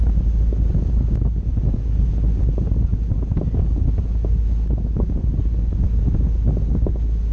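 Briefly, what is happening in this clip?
Steady wind buffeting the microphone of a camera on a moving boat, with the rush of water from the boat's wake underneath.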